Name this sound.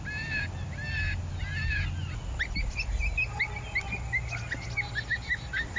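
bird call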